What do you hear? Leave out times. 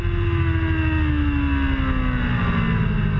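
Superbike engine at racing speed heard through an onboard camera.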